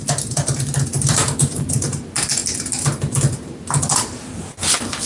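Typing on a computer keyboard: quiet, irregular key clicks, several a second, thinning out and stopping near the end.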